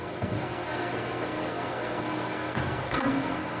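A single sharp knock about three-quarters of the way through, over a steady hiss with a low hum: a used wooden 2x4 knocking against the stud-wall framing as it is fitted into place.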